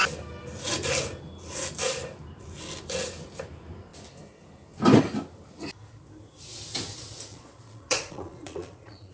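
Kitchen knife cutting and scraping on a wooden chopping board: a run of short chopping and rubbing strokes while an onion is cut, with one loud knock about four and a half seconds in and another sharper knock near the end.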